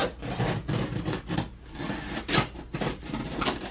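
Packing tape on a cardboard shipping box being slit with scissors and pulled off the cardboard, in a series of short, irregular scraping and ripping strokes.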